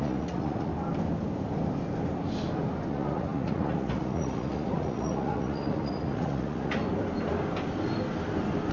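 Steady low rumble of a busy grill kitchen, with a few light clicks and taps as grilled chicken wings are handled into an aluminium foil tray.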